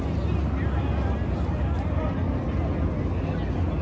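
A pack of NASCAR stock cars racing around the oval, their V8 engines a loud, steady rumble. Crowd voices sound faintly underneath.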